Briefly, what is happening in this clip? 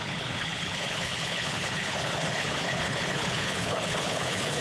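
GWR 0-6-0 pannier tank locomotive 6412 working a passenger train, its steam exhaust chuffing and growing steadily louder as it approaches.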